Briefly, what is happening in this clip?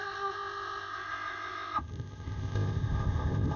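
Motorcycle engine running with a steady low rumble.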